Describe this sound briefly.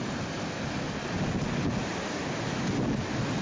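Niagara Falls' water plunging in a loud, steady roar, with wind buffeting the analog camcorder's microphone.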